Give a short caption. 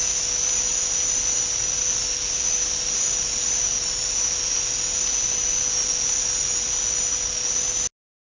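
Machinery running with a steady high-pitched whine over a steady lower hum and a hiss.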